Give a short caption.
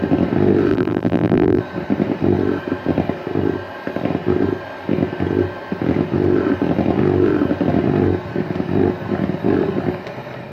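Electric hand mixer beating flour into cake batter, its motor running steadily with the beaters churning through the batter in the bowl.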